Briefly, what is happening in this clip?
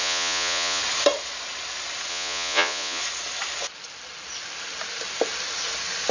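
Shredded cabbage sizzling in a hot metal wok as it is tipped in and stirred, with occasional light clinks of metal against the pan.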